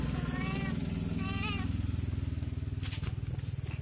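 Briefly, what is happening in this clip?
Kittens meowing repeatedly.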